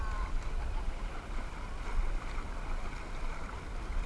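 A dog gives one short, faint, wavering whine at the very start, then near silence over a low rumble.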